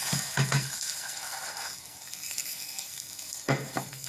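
Hot olive oil sizzling faintly in a frying pan, fading away over the first two seconds, then a single sharp knock a little before the end.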